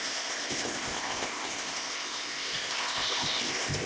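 OO gauge Accurascale Hinton Manor model locomotive running, with a quiet, steady whirr of motor and wheels on the rails. It grows a little louder about three seconds in as the engine passes close.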